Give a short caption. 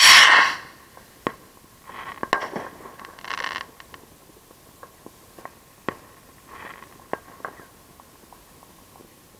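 Consumer fireworks going off close to the microphone.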